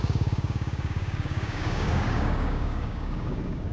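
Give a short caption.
Road traffic passing close by: an engine hum builds.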